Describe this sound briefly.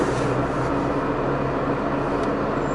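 Steady engine hum and traffic noise from cars idling in a stopped queue.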